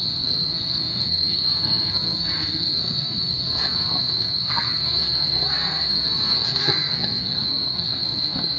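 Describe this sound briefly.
Steady, high-pitched chirring of insects, unbroken throughout, with a few faint knocks.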